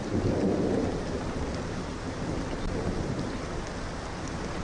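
Heavy rain falling steadily, with thunder rumbling low underneath, the rumble strongest in the first second.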